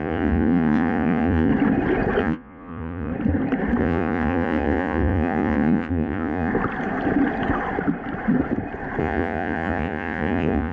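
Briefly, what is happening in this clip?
Underwater sound through a waterproof camera's microphone: a continuous muffled rush and gurgle of water with scattered clicks, over a steady hum.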